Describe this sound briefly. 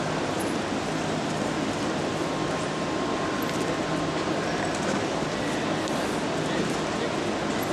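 Indistinct voices and chatter echoing in a large indoor gym over a steady low hum.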